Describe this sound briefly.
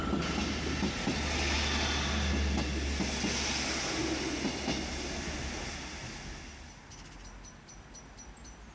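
A train passing at close range, a heavy rumble with its wheels clicking over rail joints.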